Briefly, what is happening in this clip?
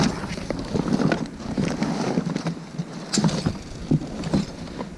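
Gloved hands rummaging through a cardboard box.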